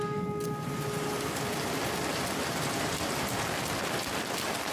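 Steady rain falling on a car, heard from inside the cabin: an even hiss with scattered sharp drop hits.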